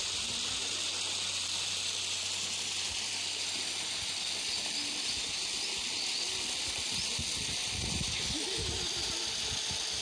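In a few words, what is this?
water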